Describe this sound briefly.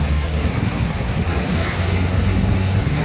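City street traffic: a steady low rumble of cars on the avenue.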